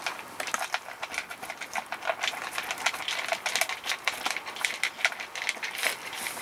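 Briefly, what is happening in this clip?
A borzoi and a rough collie eating dry food from plastic bowls: a busy, irregular run of crunches and clicks of kibble against the bowls.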